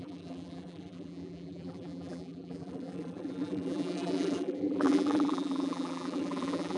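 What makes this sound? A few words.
engine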